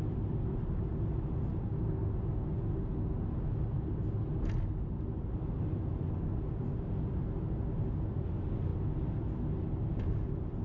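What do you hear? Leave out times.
Car cruising at expressway speed, heard from inside the cabin: a steady low rumble of tyres on the road mixed with engine hum, with a few faint clicks.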